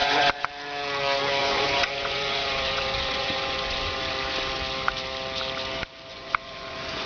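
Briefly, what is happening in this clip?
Ansmann Lugano RC model runabout running at speed: its electric motor and propeller drive give a steady whine with several pitches, sagging and recovering a little.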